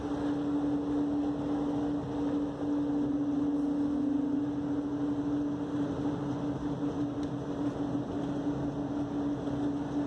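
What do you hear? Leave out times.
Inside a DFW Skylink people-mover car (Bombardier Innovia APM 200) as it runs.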